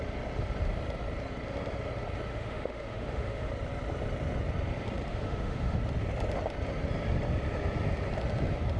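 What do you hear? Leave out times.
Honda CRF250L dual-sport motorcycle's single-cylinder engine running steadily at low speed over a rough, rocky dirt track, heard from the rider's helmet-mounted camera.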